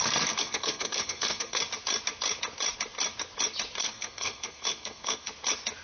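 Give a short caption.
Homemade soda-can engine with a wire crankshaft and CD flywheel running, its crank and linkage making a rapid, even clatter.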